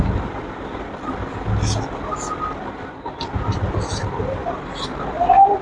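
A person chewing and eating with wet smacking clicks of the lips and tongue and a few low thuds. Near the end comes a brief voiced hum, the loudest sound.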